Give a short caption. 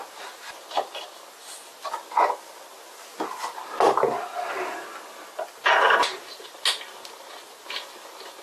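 Wooden jig parts and a board being handled on a workbench: scattered knocks and clicks of wood against wood.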